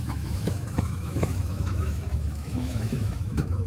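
Steady low outdoor background rumble, with a few faint clicks from handling cotton T-shirts on a table.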